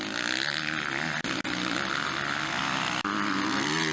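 Motocross bike engines running hard and revving, their pitch rising and falling as the riders work the throttle. The sound drops out abruptly for an instant about a second and a half and three seconds in.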